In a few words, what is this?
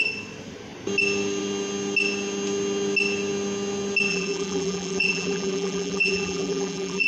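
ECG machine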